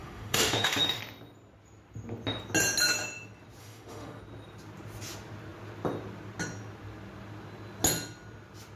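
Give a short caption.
A hammer striking steel, a handful of irregular, sharp metallic clanks that ring briefly.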